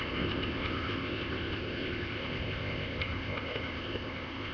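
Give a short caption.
Yamaha XTZ-125's single-cylinder four-stroke engine heard from on the bike as it rides in traffic.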